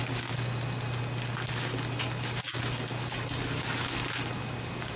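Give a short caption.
Running tap water over clams in a bowl.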